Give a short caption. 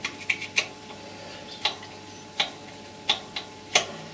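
Irregular light clicks and taps of hand tools and small parts against the air compressor's head as it is taken apart, some coming in quick little clusters.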